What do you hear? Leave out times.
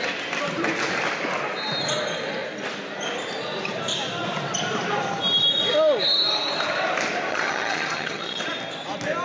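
Indoor volleyball play in a school gym: the ball being struck, short high squeaks, and players and spectators calling and shouting, all echoing in the hall.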